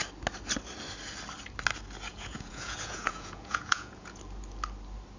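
Close-up eating sounds: lip and mouth sounds as a creamy dessert is taken off a metal spoon, with irregular short clicks of the spoon against a small plastic dessert cup.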